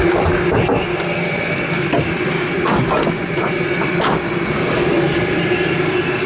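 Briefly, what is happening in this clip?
A steady machine hum.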